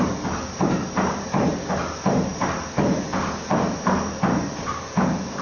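A horse's hooves striking a moving treadmill belt at the trot: an even rhythm of thuds, about three a second, over the steady hiss and thin whine of the running treadmill.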